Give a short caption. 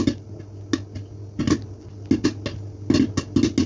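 Popcorn kernels popping in hot oil in a pan covered with a glass lid, late in the batch: scattered, irregular pops, each with a short ring, over a low steady hum.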